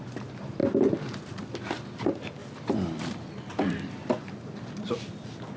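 A handful of sharp knocks and clicks, about five spread irregularly, with brief soft voice sounds between them.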